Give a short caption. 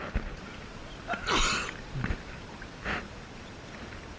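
Pool water lapping and sloshing against a GoPro's waterproof housing as it floats at the surface.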